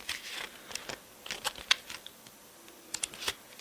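Light, scattered clicks and taps of hands handling a cardboard game box and its paper booklet, lifting it out and opening the pages, with a few sharper taps about two seconds in and near the end.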